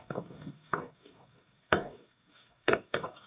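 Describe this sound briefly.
Spatula scraping and stirring a thick canned-fish chili paste around a hot oiled pan, in irregular strokes over a steady faint sizzle of frying.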